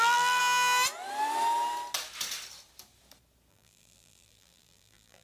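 DeWalt benchtop thickness planer running with a steady high whine that sags slightly under the cut, then stops abruptly about a second in. A short machine whine rises in pitch and cuts off at about two seconds, followed by a few light clicks over a quiet room.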